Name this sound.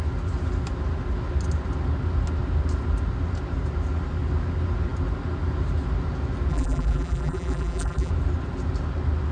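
plastic bag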